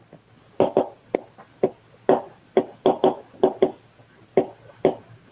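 Stylus tip tapping on a tablet surface while numbers are handwritten: about a dozen short, sharp clicks at an uneven pace.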